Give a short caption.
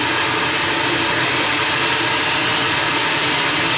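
Cordless random orbital sander running against slate coasters, with a vacuum cleaner hooked to it for dust extraction running at the same time: a loud, steady whir. The coasters' failed engraving and paint are being sanded off so they can be refinished and re-engraved.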